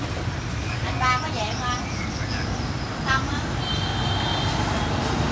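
Steady low rumble of street traffic going by. Brief snatches of background voices come about one and three seconds in.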